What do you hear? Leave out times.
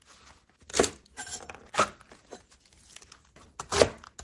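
Chef's knife chopping vegetables on a wooden cutting board in two quick runs of sharp strokes.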